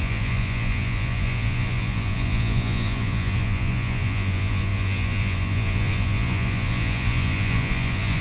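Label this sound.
motorcycle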